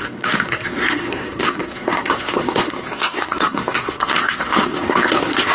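Zippo lighter's cardboard and plastic retail packaging being handled and opened by hand: irregular crinkling and rustling with many sharp clicks and snaps.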